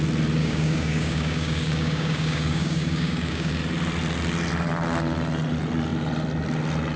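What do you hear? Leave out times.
Piper Super Cub's propeller engine at takeoff power.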